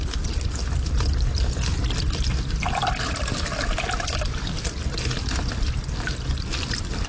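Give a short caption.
Water running and trickling in a small garden stream, a steady flow throughout.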